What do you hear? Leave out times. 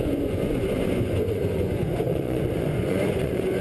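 Race snowmobile engine heard close up from the rider's helmet at speed, rising in pitch as it accelerates and falling back again, several times over.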